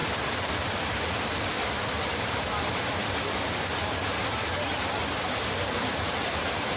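Waterfall cascading over stepped rock ledges into a pool: a steady, even rush of falling water.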